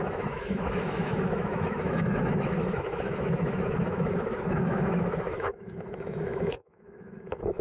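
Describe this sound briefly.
Muffled underwater noise heard through a camera's waterproof housing: water moving and bubbling around the camera.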